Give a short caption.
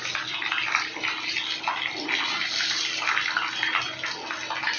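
Masala-coated fish pieces deep-frying in hot oil: steady sizzling, dense with small crackles.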